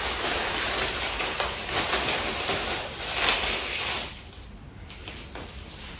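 Plastic cling film crinkling and rustling as it is handled and pulled off the roll, faint, dying down about four and a half seconds in.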